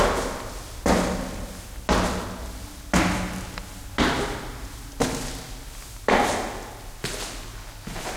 120807 Footsteps up stone stairs, slow, boots, echo, Aarhus
Slow, echoey footsteps on stone steps. Sony M10. 2012.
boots, footsteps, stairs, walking